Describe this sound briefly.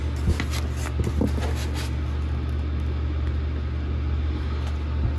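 Paper and a comic being handled.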